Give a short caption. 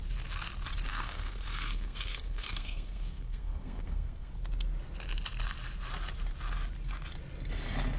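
Hands crushing and squeezing crumbled gym chalk and cornstarch in a heap of loose powder: dense, continuous crunching and crackling.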